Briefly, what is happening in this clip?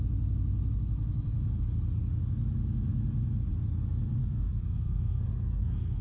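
Ford Mustang Mach 1's 4.6-litre DOHC V8 idling steadily from a cold start on E85 fuel, a deep, even rumble heard from inside the cabin while the engine warms up.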